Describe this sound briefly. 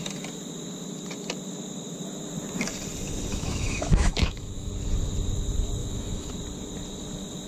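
Steady high chorus of crickets, with scattered clicks and rustles of a spinning reel and line being handled.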